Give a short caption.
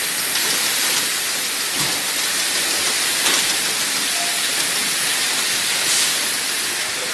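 Steady machinery hiss of a running slat chain conveyor line.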